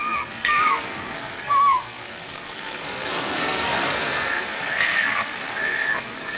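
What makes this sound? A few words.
wind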